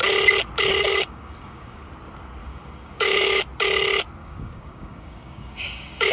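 Telephone ringback tone of an outgoing call heard over a phone's loudspeaker: a double ring, two short tones in quick succession, repeating about every three seconds, three times. It is the sound of the called phone ringing while the call waits to be answered.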